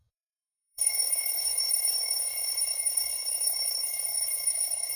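An alarm clock ringing steadily and loudly, starting about a second in after a moment of silence: a wake-up alarm.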